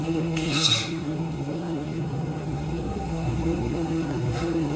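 A steady mechanical hum, like a running fan or appliance. Over it come two brief high, wavering calls, one about half a second in and one near the end.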